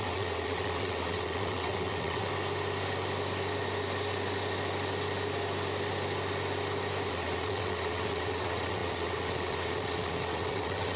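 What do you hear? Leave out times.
Borewell drilling rig's engine running steadily under load, a constant loud drone with a deep hum and a steady higher tone over it.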